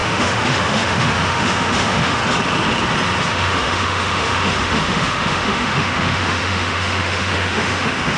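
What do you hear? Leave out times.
Blue 24-series sleeper coaches rolling slowly past, their wheels clacking over rail joints, over a steady low hum.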